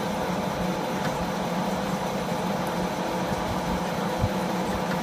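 Texas Instruments Portable Professional Computer running: a steady fan and electrical hum with a few steady tones, and a faint click and a low knock partway through.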